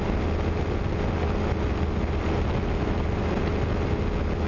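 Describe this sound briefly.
Engine and propeller of a light single-engine aircraft running steadily in cruising flight: a constant, unchanging drone.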